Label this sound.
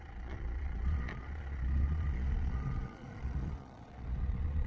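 back-up alarm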